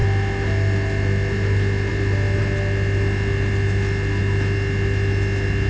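Steady low electrical hum, like mains hum in the recording, with a few faint steady higher tones over it; nothing else sounds.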